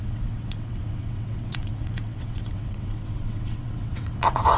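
Small clicks and scrapes of a plastic positioning jig being handled and pressed onto a metal lens mount ring, with a louder run of clicks and scraping near the end finishing in a sharp click, over a steady low hum.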